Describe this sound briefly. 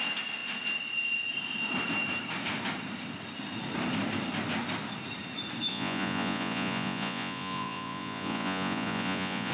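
CSX double-stack intermodal train's cars rolling past: a steady rumble and clatter of steel wheels on the rails.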